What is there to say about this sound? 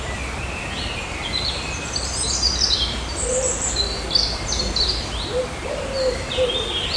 Soundscapes > Nature
2025 05 19 11h55 Albi - Lechappee vert - Pont Est
Subject : The bridge to the very east of "L"échappee vert" of albi. Facing East. Date : 2025 05/May 19 around 13h Location : Albi 81000 Tarn Occitanie France Weather : Rather clear sky nice weather. Hardware : Zoom H2n on a "gooseneck/clamp" combo for action cams. Processing : Trim and normalised.
81000, albi, ambience, Early-afternoon, field-recording, H2n, May, Occitanie, tarn, urbain-nature, urbain-park